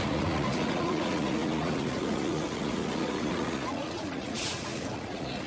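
Street traffic rumbling past a roadside market stall, with people talking nearby. A short high hiss comes about three-quarters through.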